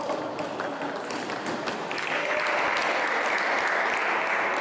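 Applause from spectators, a dense patter of claps that swells about two seconds in, with a few sharp ping-pong ball clicks.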